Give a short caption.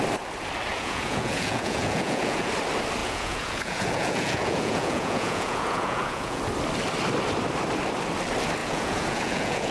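Storm surf: Black Sea waves breaking and surging against concrete beach slabs and throwing up spray. A loud, steady rushing that swells and eases with each wave.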